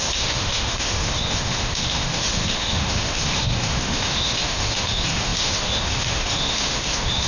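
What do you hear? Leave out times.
Steady rain falling, with many separate drops heard striking, over a low rumble. A faint, short, high chirp repeats at a steady pace throughout.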